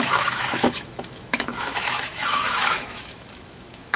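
A long-handled brush scraping and sweeping hot coals and embers across the floor of a wood-fired oven in two strokes, the second starting about one and a half seconds in, with a few clinks of coals.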